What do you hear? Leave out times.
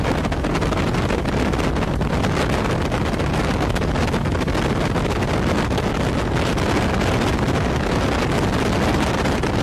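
Wind buffeting the microphone: a steady rushing noise with a deep rumble underneath, from a vehicle driving along.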